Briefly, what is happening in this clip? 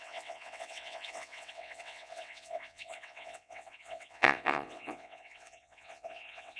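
Brewed coffee dripping and trickling from a pour-over dripper's paper filter into a ceramic mug.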